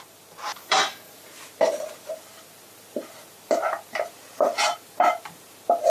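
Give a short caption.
Kitchen knife chopping butternut squash on a chopping board.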